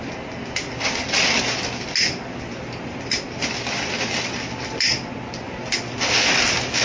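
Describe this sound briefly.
Thin Japanese-paper kite being handled.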